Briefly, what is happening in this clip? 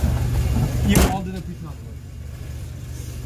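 The steel rear hatch of a 1999 Daewoo Damas minivan slammed shut.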